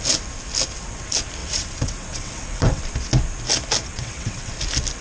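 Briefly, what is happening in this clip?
A MoYu Meilong 10x10x10 M puzzle cube being turned one-handed during centre building: irregular plastic clicks and clacks as its slices turn, a few of them sharper and louder than the rest.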